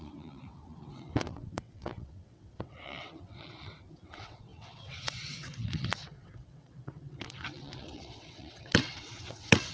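Footsteps and rustling through long grass, with scattered light knocks and a sharper thump near the end.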